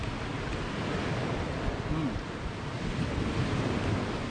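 Sea waves washing and wind blowing across the microphone, an even rushing noise.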